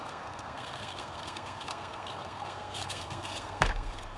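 A cam lock strap buckle being handled on the beach cart: a few light clicks and one sharp knock near four seconds in, over a steady hiss.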